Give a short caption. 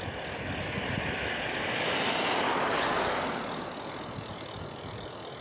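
Small flatbed truck driving past the bicycle in the other lane.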